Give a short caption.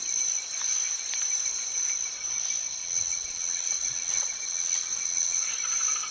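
Steady, high-pitched chorus of insects trilling without a break, with a few short chirps over it.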